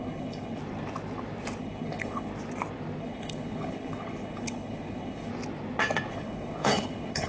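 Chewing a mouthful of salad, with a metal fork clinking and scraping against a stainless steel bowl. There are a few small clicks early on and several sharper clinks in the last three seconds.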